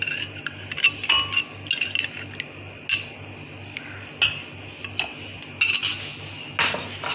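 Metal fork clinking and scraping against a glass bowl and glass goblets while cubes of set jelly are lifted out and dropped in. The clinks are sharp and irregular, a dozen or so, some ringing briefly.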